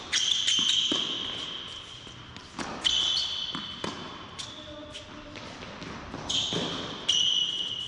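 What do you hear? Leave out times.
Tennis rally on an indoor hard court: sharp racket strikes and ball bounces at an irregular pace, with several short high squeaks of sneakers on the court surface as the players change direction.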